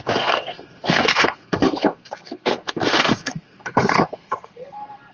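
Cardboard trading-card boxes and their plastic wrap being handled and moved, rustling and crinkling in short irregular bursts.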